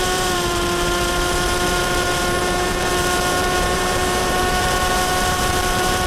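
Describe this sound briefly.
Model flying wing's motor and propeller, heard from the onboard camera: a loud, steady whine over rushing air.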